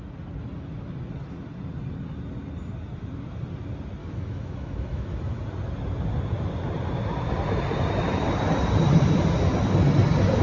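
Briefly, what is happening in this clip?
Siemens Combino (Rheinbahn NF8U) low-floor light-rail tram running past close by on the tunnel ramp.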